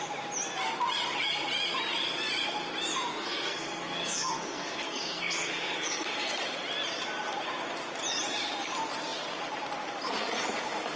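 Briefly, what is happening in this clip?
Wild birds chirping and calling: many short high notes throughout.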